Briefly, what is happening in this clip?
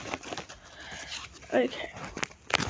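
Soft rustling and a few light clicks of stationery being handled and pushed into a fabric zip pencil case.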